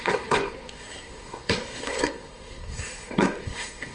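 Light clicks and taps of wooden coloured pencils being handled on a table, a handful of separate knocks spread over a few seconds.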